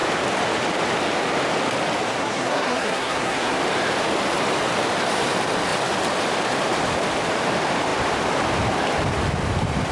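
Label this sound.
stream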